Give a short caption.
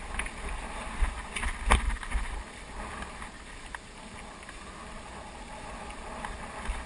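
Mountain bike riding rocky dirt singletrack: a steady low rumble of tyres and wind on the microphone, broken by several sharp knocks and rattles as the bike hits rocks.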